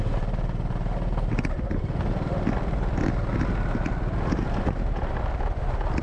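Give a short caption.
Small motorbike engine running steadily as it rides along a rough grass track, with wind on the microphone and a few sharp knocks from the bumpy ground.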